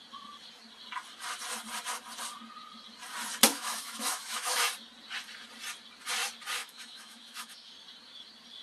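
Irregular bursts of rough scraping and rubbing, with one sharp knock about a third of the way in: a person clambering about and handling the stone slabs and clay of a traditional ondol floor.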